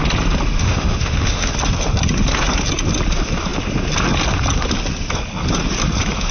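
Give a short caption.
Mountain bike descending a dry dirt singletrack: tyres running over loose dirt and stones, with the bike rattling and knocking over bumps and wind noise on the microphone.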